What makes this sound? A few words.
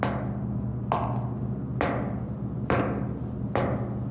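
footsteps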